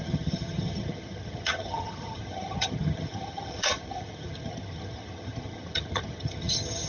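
About five sharp, separate clicks a second or more apart, the loudest about four seconds in, over faint room noise, with a short hiss near the end.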